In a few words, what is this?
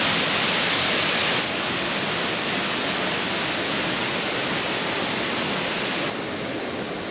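waterfall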